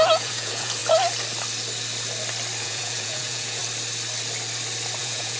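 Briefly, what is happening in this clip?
Tap water running steadily into a sink while a face is washed with a washcloth.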